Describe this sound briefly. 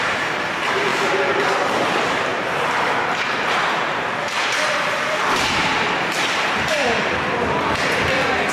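Ice hockey play in a rink: sharp clacks and thuds of sticks, puck and boards mixed with continuous voices of players and spectators.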